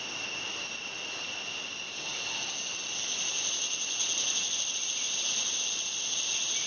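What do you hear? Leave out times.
Jungle insect chorus, a loud steady high-pitched drone in several pitches held without a break.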